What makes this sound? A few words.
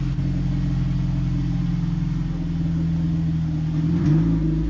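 car engine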